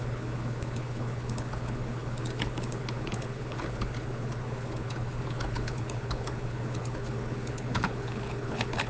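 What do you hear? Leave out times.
Computer keyboard keys pressed in scattered single clicks and short bunches, over a steady low hum.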